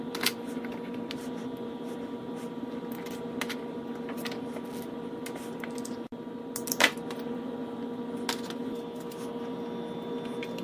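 Scattered light clicks and taps of hands handling a rubber fuel line and small fittings on an outboard motor, over a steady electrical hum.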